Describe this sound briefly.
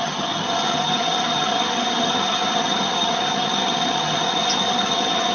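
Metal lathe turning a large metal workpiece with the cutting tool engaged: a steady machining noise carrying a high whining tone and a lower steady tone.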